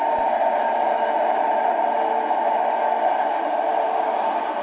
Sound effects > Vehicles
tram driving by3
Sound of a a tram drive by in Hervanta in December. Captured with the built-in microphone of the OnePlus Nord 4.
traffic, tram, track, field-recording